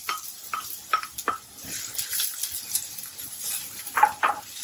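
Wooden spoon scraping chopped onion out of a bowl and stirring it in a non-stick pan, with irregular sharp taps and clacks of wood on the bowl and pan edge. Under them is a light sizzle of the onion frying in hot coconut oil. The loudest clacks come as a pair about four seconds in.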